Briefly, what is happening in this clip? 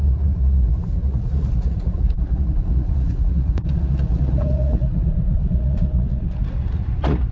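Stock Jeep Rubicon engine running low and steady while crawling over rocky trail, with a few sharp knocks now and then.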